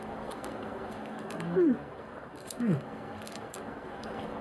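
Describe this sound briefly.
People chewing crisp wafer Lemon Crisp KitKat bars, with faint crunching clicks over a steady low hum.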